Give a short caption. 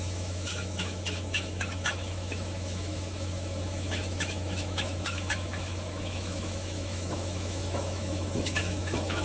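Metal spatula and ladle scraping and clanking against a steel wok as rice vermicelli and bean sprouts are stir-fried, with a sizzle underneath and a steady low hum.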